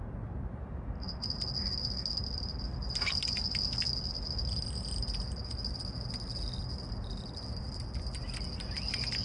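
A high, steady insect trill, likely a cricket, starts about half a second in and keeps going, with faint ticking through it. It plays over a loud, steady low rumble.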